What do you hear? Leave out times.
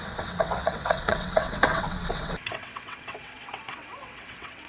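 Wooden spatula knocking and scraping against a nonstick frying pan as rice is broken up and stir-fried, in a series of irregular taps.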